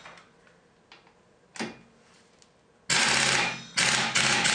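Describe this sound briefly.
Pneumatic impact wrench running lug nuts on a vehicle wheel in a series of short, loud bursts.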